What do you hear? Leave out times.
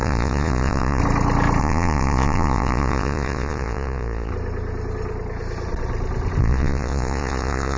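Kubota B7100 sub-compact tractor's small three-cylinder diesel engine idling steadily.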